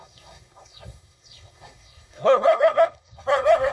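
A dog whining and yelping in two short loud bouts in the second half, the pitch wavering up and down quickly; before that, only faint high falling chirps.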